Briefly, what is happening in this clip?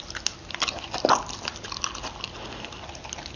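A dog chewing and crunching mouthfuls of stir-fried meat, with irregular, close smacks and crunches as it bites and works the pieces.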